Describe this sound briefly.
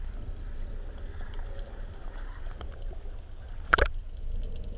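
Underwater ambience recorded by a camera swimming below the surface: a steady low rumble of moving water with scattered sharp clicks.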